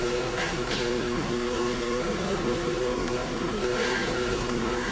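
Steady electrical hum made of a few constant tones, with a couple of faint ticks about a second in.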